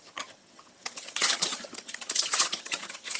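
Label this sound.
foil wrapper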